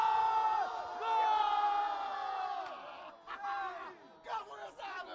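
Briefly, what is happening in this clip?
A group of men yelling together in celebration as a goal goes in: two long, held shouts.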